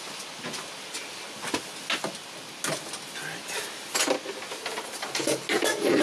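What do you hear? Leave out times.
Irregular metallic clinks, knocks and rattles of bolts, parts and hand tools being handled during engine teardown, with parts rattling in a metal biscuit tin. The clinks come in scattered clusters rather than a steady rhythm.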